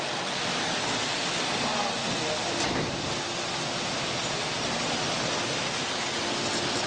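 Hornby Dublo model trains running on the tinplate three-rail layout, making a steady, even running noise with faint voices under it.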